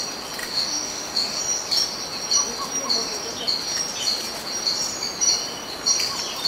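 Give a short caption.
Rainforest ambience: a steady, high-pitched chorus of insects pulsing rapidly and evenly, with a few faint calls underneath.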